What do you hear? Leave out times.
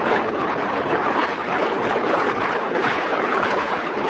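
Steady rush of wind and wheel-on-rail noise heard from the open window of a moving passenger coach, with wind buffeting the microphone.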